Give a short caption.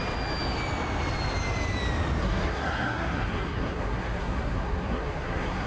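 Road traffic noise: a continuous wash of passing cars.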